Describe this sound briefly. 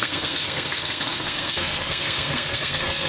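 Loud steady hiss of steam from pressure cookers on the stove.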